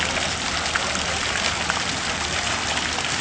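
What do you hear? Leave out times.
Garden pond fountain jet spraying and splashing back into the pond: a steady hiss of falling water.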